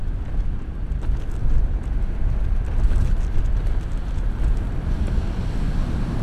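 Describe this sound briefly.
Strong wind buffeting the microphone, with waves washing on the beach.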